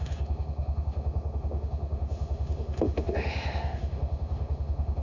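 A small engine runs steadily with an even, low pulsing beat. About three seconds in, a beer can is set down with a single sharp knock, followed by a brief rustle.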